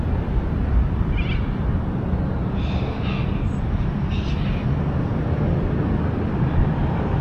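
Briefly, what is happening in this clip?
Steady low wind noise on the microphone.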